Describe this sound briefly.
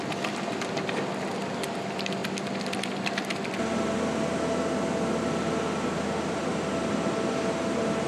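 Foundry floor noise: a steady hum with many sharp crackles and clicks while a forklift-held ladle pours molten metal into a furnace.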